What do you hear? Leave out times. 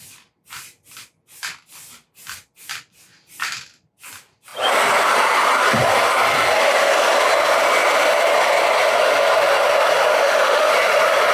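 An aerosol spray-paint can shaken with its mixing ball rattling.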